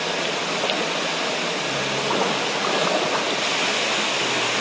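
Waterfall rushing into a gorge pool: a steady hiss of falling water that grows a little louder about two and a half seconds in.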